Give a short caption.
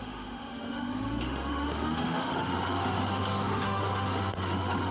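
Caterpillar D6R XL bulldozer's diesel engine working under load, its pitch rising and falling over and over as the machine pushes earth and roots, with a few knocks along the way.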